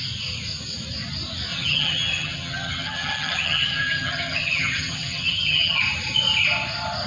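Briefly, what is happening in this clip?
Many birds chirping in a morning chorus over a steady high insect trill.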